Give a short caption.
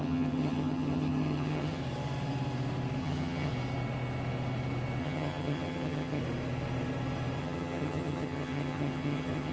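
Kubota tractor engine and its loader-mounted hydraulic snowblower running steadily, heard from inside the cab.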